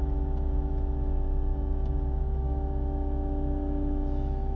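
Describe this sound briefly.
Heavy land-clearing machine's diesel engine running steadily at a constant speed, a deep drone with steady whining tones over it.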